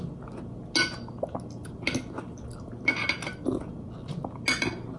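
Metal fork clinking and scraping against a glass dish of canned yellow peaches in syrup, several sharp clinks spread a second or so apart.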